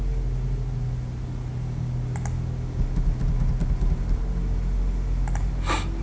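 A few sparse clicks at a computer while paging through on-screen input-method candidates, over a steady low hum. The loudest click comes about five and a half seconds in.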